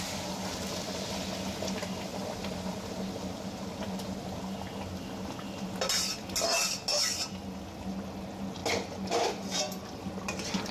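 Boiled moong dal being poured into a hot pan of fried spice paste and fish head, with a steady frying sizzle. From about halfway there are several sharp metallic clinks and knocks as a metal utensil strikes the pan while the dal is stirred.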